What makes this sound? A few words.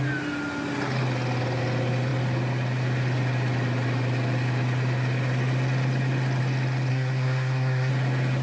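wood chipper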